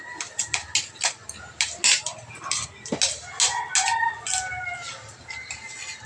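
Spoons and forks clinking and scraping against ceramic plates while people eat, in quick irregular clicks, the loudest about two seconds in. A drawn-out animal call with falling pitch sounds faintly in the background in the second half.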